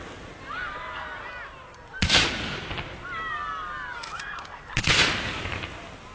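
Fireworks battery firing comets: two sharp bangs about three seconds apart, the second a quick double, each echoing briefly. Between the bangs a flock of geese honks in many short, overlapping calls.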